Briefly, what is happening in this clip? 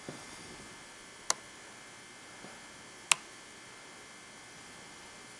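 A pen tip tapping the touchscreen of a wall thermostat as its buttons are pressed.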